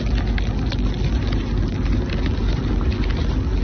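Wind buffeting the phone's microphone in a snowstorm, a steady low rumble, with scattered light ticks through it.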